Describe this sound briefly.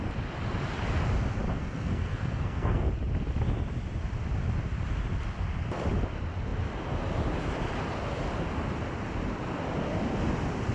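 Loud rushing whitewater of a river rapid heard from a kayak running it, with water and wind buffeting the camera microphone.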